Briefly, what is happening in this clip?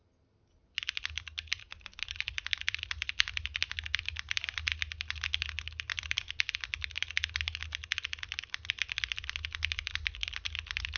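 Fast, continuous typing on a 60% mechanical keyboard with diamond-polished Cherry MX Brown tactile switches on a polycarbonate plate, with PBT keycaps.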